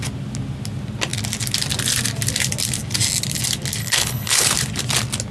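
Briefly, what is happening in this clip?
A trading-card pack wrapper being torn open and crinkled by hand: a run of sharp crackles and rustles.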